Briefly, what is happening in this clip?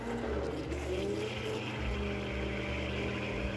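Countertop blender motor running steadily, mixing a runny pie batter of eggs, oil, water, salt and flour.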